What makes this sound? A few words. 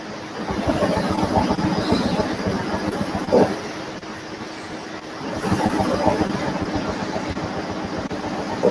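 sewing machine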